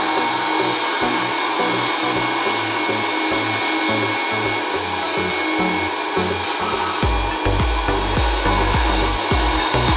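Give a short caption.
Narrow-bladed power saw cutting through a thick wooden block along a curved line: a continuous rasping cut over the running motor.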